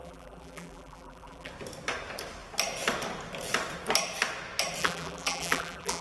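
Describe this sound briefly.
Ratchet clicking in irregular runs of sharp clicks as the suspension drop link's nut is run up on the strut.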